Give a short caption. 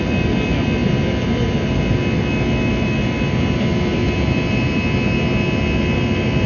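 Jet airliner engines heard from inside the passenger cabin during the climb after takeoff.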